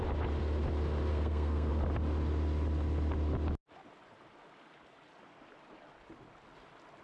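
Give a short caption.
Outboard motor pushing an aluminium dinghy along, a loud steady low drone with water rushing past the hull.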